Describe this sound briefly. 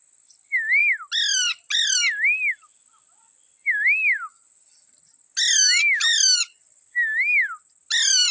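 Rose-ringed parakeets calling in bursts: pairs of sharp, piercing high notes, strings of short rising-and-falling whistles, and long falling whistled glides, with short pauses between bursts. A faint steady high whine lies underneath.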